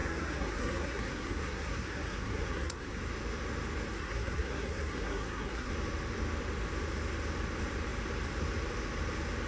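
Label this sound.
fan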